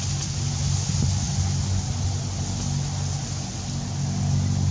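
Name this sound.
motor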